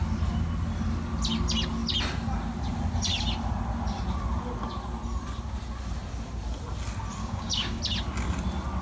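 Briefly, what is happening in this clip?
Birds chirping outdoors: short, quick chirps in small clusters a few times, over a steady low rumble.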